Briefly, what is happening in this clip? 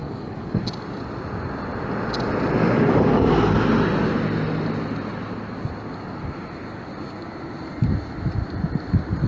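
Street traffic.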